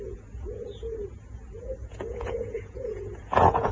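A pigeon cooing faintly: a run of soft, low arched notes repeated about twice a second. A brief, louder rustle of a book being handled comes just before the end.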